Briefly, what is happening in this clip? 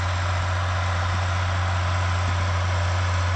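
Tractor engine running steadily during ploughing, a low, even drone.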